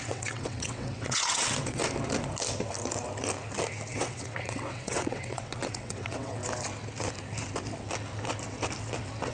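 Close-miked eating: a person biting and chewing crunchy food, fried rice with onion crackers, with many small crackles and a louder crunch about one and a half seconds in.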